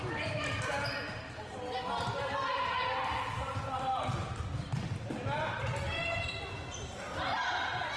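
Floorball game sounds in a sports hall: players' voices calling out over the clacks and knocks of sticks and the plastic ball and thuds of footsteps on the court floor, with one sharp crack about four and a half seconds in.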